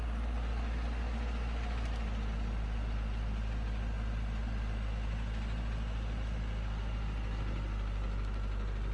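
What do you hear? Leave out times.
Diesel engine of a heavily loaded log truck running steadily under load as the truck crawls up a deep-mud slope, its tyres churning through the mud.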